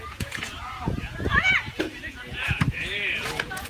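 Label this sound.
shouting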